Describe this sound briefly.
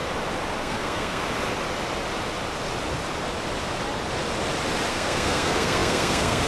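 Ocean waves washing.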